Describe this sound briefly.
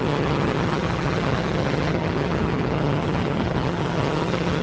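Sprint car's 305 cubic-inch V8 engine running hard at racing speed on a dirt oval, heard from the cockpit: loud and continuous, its pitch wavering as the throttle is worked.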